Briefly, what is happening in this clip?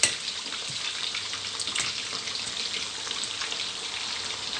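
Pieces of fermented fish (pla som) deep-frying in hot oil in a steel wok: a steady sizzling hiss with scattered crackling pops.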